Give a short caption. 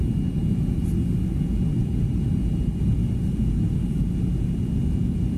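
Boeing 737-800 jet cabin noise heard from inside the cabin: a steady, deep roar of CFM56 engines and airflow, with a thin, steady high whine above it.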